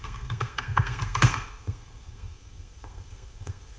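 Typing on a computer keyboard: a quick run of key clicks, ending with a louder click about one and a half seconds in. After that, only a few faint single clicks.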